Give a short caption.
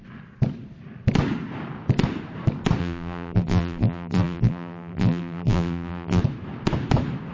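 A 25-shot 500 g consumer fireworks cake firing.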